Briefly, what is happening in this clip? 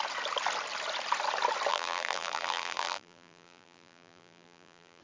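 Running water, as of a small mountain stream, with a steady rush and quick splashes.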